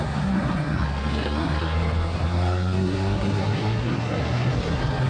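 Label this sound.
car engine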